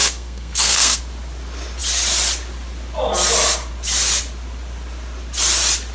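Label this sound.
aerosol hairspray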